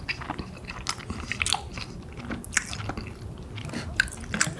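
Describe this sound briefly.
Close-miked mukbang eating.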